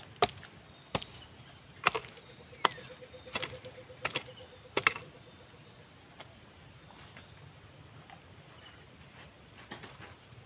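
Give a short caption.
Long-handled hoe chopping into loose soil in irregular, sharp strokes.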